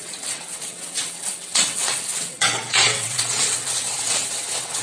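Plastic wrapping of a saree packet crinkling and rustling as it is cut open with scissors and peeled back. There are a few sharp snaps between about two and three seconds in.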